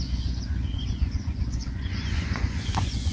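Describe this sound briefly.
Small birds chirping, with many short calls one after another, over a steady low rumble.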